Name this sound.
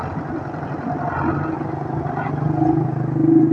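tractor engine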